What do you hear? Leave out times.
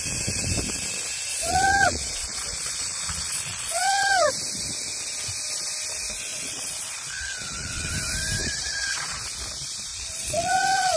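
Zipline trolley whirring along the cable, with wind rushing over the microphone.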